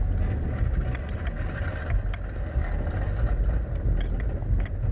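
Volkswagen Parati 1.6 AP driving along a dirt road, picked up by a microphone mounted low on the car's side: a steady low rumble of wind and road noise over engine and tyre sound, with scattered sharp ticks.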